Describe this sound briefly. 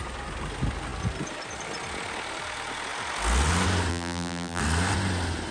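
Isuzu Elf truck's diesel engine idling.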